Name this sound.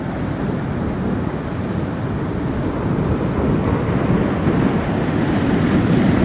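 ocean waves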